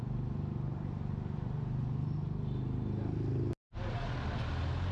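City street traffic with a motor vehicle's engine running close by, a steady low hum. The sound cuts out for a moment a little under four seconds in, then carries on.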